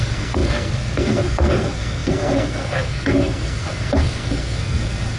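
Steel spoon stirring and scraping a thick, sizzling masala paste of fried onion and ground spices in a frying pan, the paste cooked down (bhuna) and ready for the eggs. The spoon knocks sharply against the pan several times, loudest about four seconds in.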